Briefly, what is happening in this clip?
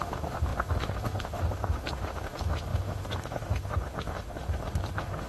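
Chicken broth bubbling at a boil in a pot over an open wood fire, a steady dense patter of small pops and crackles.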